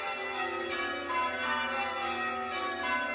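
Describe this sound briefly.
A ring of church tower bells being change-rung: the bells strike one after another in continuous rows, each row stepping down in pitch from the highest bell to the lowest.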